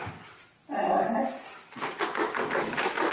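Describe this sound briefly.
Dogs barking and yipping during rough play, one of them wearing a plastic cone collar.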